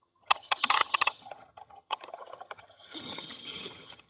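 Plastic toy construction vehicles handled in wet dirt: a quick run of sharp clicks and knocks about half a second in, then a gritty scraping as a toy dump truck is pushed over the ground.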